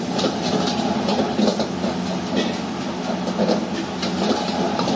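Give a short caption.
A metal ladle scraping and clanking against a wok again and again as rice is stir-fried and tossed, over the steady roar of the wok burner and the stall's electric fan.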